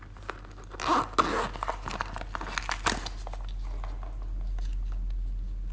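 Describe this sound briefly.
Plastic crinkling and crackling as a zip-lock bag filled with blue slime is handled.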